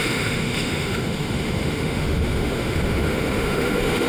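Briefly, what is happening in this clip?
Small sea waves breaking and washing up over a rocky shore close to the microphone.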